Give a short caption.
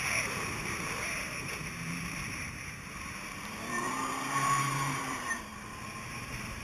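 Kawasaki Ultra 300LX jet ski running at speed: its supercharged four-cylinder engine together with the rush of water and wind.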